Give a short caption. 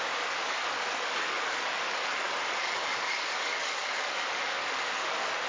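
Small collet-chuck turret lathe running under power.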